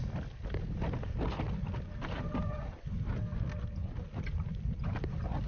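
Mountain bike descending a rough, rocky trail: heavy wind rumble on the microphone with a constant patter of sharp knocks and clicks from the bike jolting over the ground.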